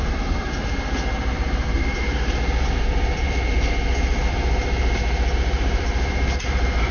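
Steady low machine hum with a thin high whine above it and a few faint light clicks: workshop machinery running.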